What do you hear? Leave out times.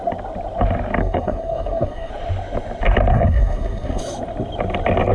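Muffled underwater sound through a camera's waterproof housing.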